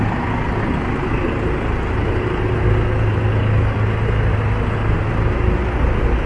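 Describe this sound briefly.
PACCAR MX 410 bhp diesel engine of a DAF XF105 tractor unit idling.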